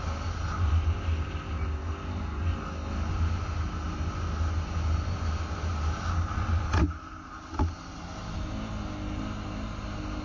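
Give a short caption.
Polaris Sportsman 550 ATV's single-cylinder four-stroke engine running steadily while riding.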